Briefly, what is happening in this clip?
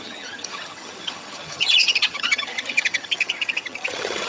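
Budgerigars giving scattered short chirps and runs of chattering calls.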